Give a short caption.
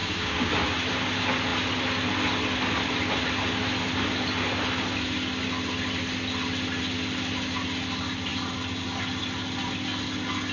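1980 Candy Primato front-loading washing machine tumbling its wash load in water in the stainless steel drum: water sloshing and rushing over a steady motor hum.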